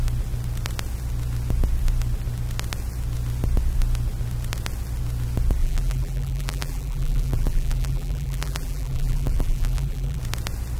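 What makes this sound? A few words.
hum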